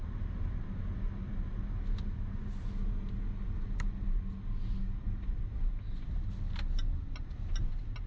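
Steady low rumble of a car driving slowly, heard from inside the cabin. From about six and a half seconds in comes a run of light, even clicks, about three a second, from the turn signal ticking.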